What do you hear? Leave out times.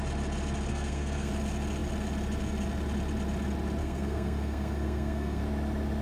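Cessna light airplane's piston engine and propeller at takeoff power during the takeoff roll.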